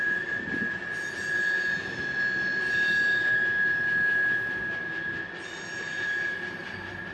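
Freight train of tank cars rolling past, with a steady high-pitched wheel squeal held throughout over the noise of the rolling wheels.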